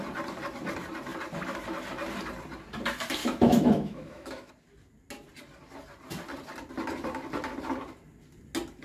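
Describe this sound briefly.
A metal spoon stirring yogurt in an enamel bowl, scraping and knocking against it in irregular clicks, with a few louder knocks.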